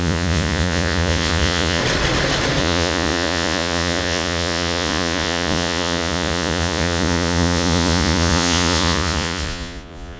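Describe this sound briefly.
Motorised clamp-brick toy trains running on plastic track: a continuous whir and rattle of motors and plastic wheels.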